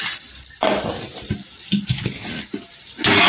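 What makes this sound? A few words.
mixer grinder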